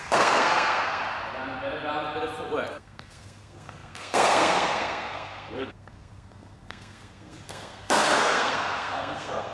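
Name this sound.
cricket bat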